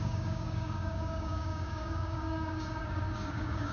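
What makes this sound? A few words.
freight train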